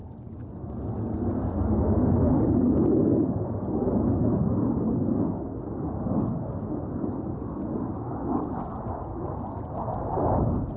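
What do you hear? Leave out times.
Jet noise from a CF-18 Hornet fighter's twin General Electric F404 turbofans in flight.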